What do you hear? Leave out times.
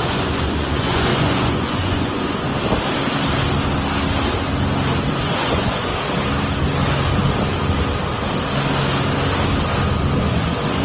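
Fishing boat's engine running steadily under way, a constant low hum, over the rush of churning wake water and wind buffeting the microphone.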